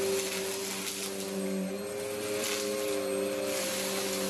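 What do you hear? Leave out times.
Vacmaster upright vacuum cleaner running over carpet, its motor a steady hum whose pitch wavers slightly now and then. Scattered sharp crackles come through as small beads and debris are sucked up.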